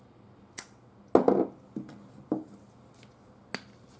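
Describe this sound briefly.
Kitchen utensils knocking and clicking against a frying pan: a handful of scattered sharp knocks.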